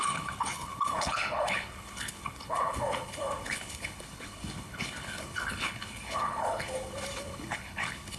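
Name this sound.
dog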